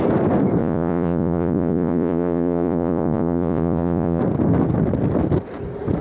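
Wind buffeting the microphone on an open boat deck: a steady, dense rushing noise, dipping briefly about five and a half seconds in.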